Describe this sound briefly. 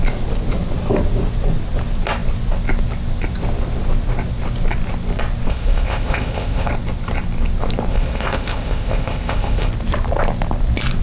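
Close-miked biting and chewing of a soft glazed Krispy Kreme doughnut, with irregular wet mouth clicks and smacks, over a steady low hum.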